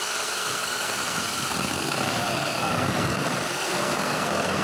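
A 21-volt cordless mini chainsaw cutting through a 2x6 wooden board, its motor and chain running steadily under load.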